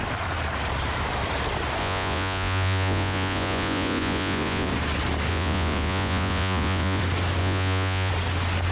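A truck's front tyre ploughing through floodwater over a gravel road, heard close to the wheel: a loud, continuous rushing splash of spray, with the steady low drone of the 5.7-litre V8 underneath.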